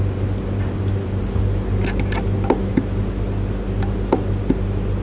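A few irregularly spaced sharp clicks over a steady low hum. The loudest clicks come about two and a half seconds in and again a second and a half later.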